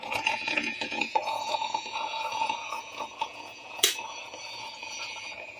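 Prestige drip coffee maker brewing: a steady crackling hiss that starts and stops abruptly, with one sharp click about four seconds in.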